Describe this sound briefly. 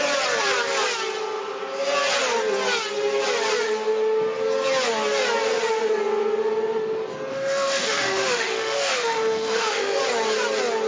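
600 cc racing sport-bike engines at full throttle, several bikes together, revving up and shifting up through the gears: the pitch climbs, drops sharply at each gear change, and climbs again, over and over.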